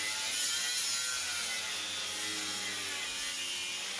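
Steel knife blade, forged from a ship's engine valve and freshly hardened, scraping and shaving along a wooden post in a steady rasping rub while its hardened edge is tested on the wood.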